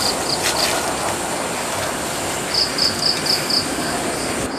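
An insect chirping outdoors in a regular series of short, high pulses, about four a second, pausing in the middle and starting again, over a steady high drone and a background hiss. Near the end the high drone cuts off abruptly.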